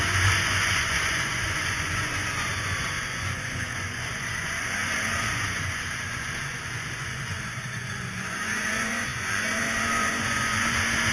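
Polaris SuperSport 550 snowmobile's two-stroke engine running along a trail, over a steady hiss of wind and track noise. Its pitch sinks as the sled eases off in the middle and climbs again about nine seconds in as the throttle comes back on.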